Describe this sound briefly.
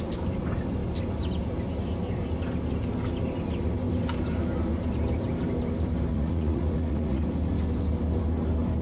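Insects trilling.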